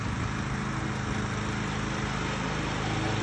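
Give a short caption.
John Deere X320 lawn tractor mowing with its rear grass bagger, the engine running at a steady pitch under load.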